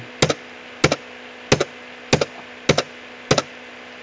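Six sharp clicks from a computer keyboard key, evenly spaced at a little under two a second, each a quick double click as the key goes down and comes back up. The keystrokes confirm verification fields one after another.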